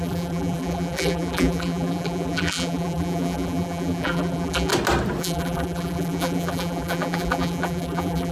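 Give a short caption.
Hand screwdriver and metal binding hardware clicking and tapping as binding screws are set and driven into the ski's threaded inserts: irregular small ticks with a few louder knocks, over a low steady hum.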